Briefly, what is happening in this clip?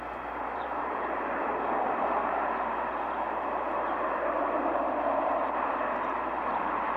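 A passing vehicle.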